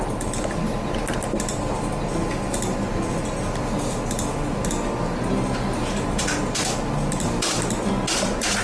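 Scattered clicks of a computer mouse and keyboard, with a quick run of clicks about three quarters of the way through, over a faint steady hum.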